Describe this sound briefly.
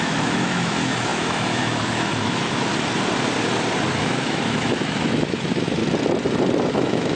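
Small quad ATV engine running as it drives through mud and water.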